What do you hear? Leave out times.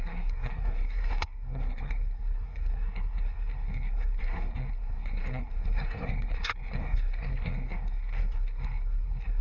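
Driving noise of a 1986 Toyota pickup with a 22R four-cylinder engine, heard from outside beside the front wheel: the engine running with tyres rolling over a rough gravel track and wind buffeting the microphone.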